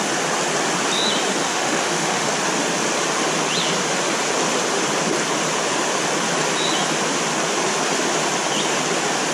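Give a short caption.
Creek water running over a shallow riffle in a steady rush.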